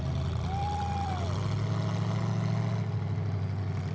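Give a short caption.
Mud trucks' engines running steadily with a low engine note under a broad background haze.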